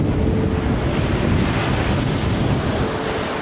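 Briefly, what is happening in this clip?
Small sea waves breaking and washing up a sandy beach.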